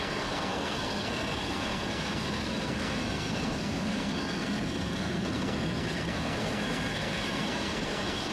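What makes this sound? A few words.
freight train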